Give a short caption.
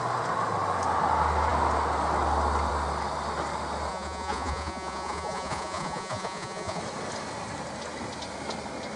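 A Beyer Peacock 0-6-0T narrow-gauge steam tank locomotive passes at slow speed without carriages.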